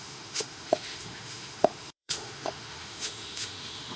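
Cleaver chopping green onions on a wooden cutting board: a few sharp knocks of the blade hitting the board at uneven intervals, the loudest just before two seconds in. The sound drops out for a moment about two seconds in, then fainter chops follow.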